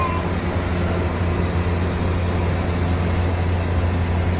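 Steady cabin drone of a Cessna Caravan's single turboprop engine and propeller in cruise: a constant low hum with airflow hiss above it.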